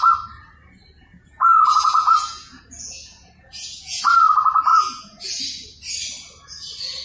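Zebra dove (perkutut) cooing three times, each a short rolling coo of quick pulsed notes, about two seconds apart. Fainter, higher scratchy chirping comes in between the coos.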